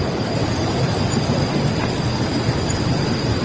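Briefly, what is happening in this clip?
Steady rolling noise of a bicycle moving along an asphalt road, tyre hiss mixed with air rushing past the phone's microphone, under a faint steady high-pitched tone.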